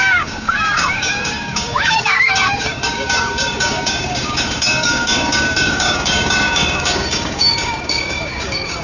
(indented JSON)
{
  "title": "Rincon de los Ninos, Montevideo, Uruguay - las campanas del tren",
  "date": "2011-03-19 17:50:00",
  "description": "the childrens train is aproaching and all the children ring their bell",
  "latitude": "-34.91",
  "longitude": "-56.16",
  "altitude": "19",
  "timezone": "America/Montevideo"
}